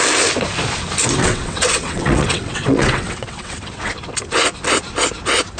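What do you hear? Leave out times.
A person slurping long noodles, in a series of noisy slurps.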